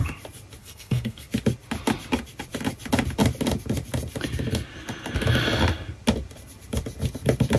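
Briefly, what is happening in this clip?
Small clicks and taps of a paintbrush handle and fingers on a resin figure and the workbench, with a couple of soft thumps.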